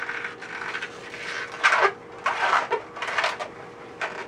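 A small round latex balloon being squeezed and twisted in gloved hands, rubbing against itself in several short bursts, the loudest about two seconds in.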